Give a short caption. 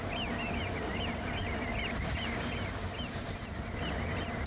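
Shorebirds calling.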